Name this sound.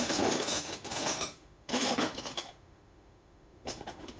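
air ratchet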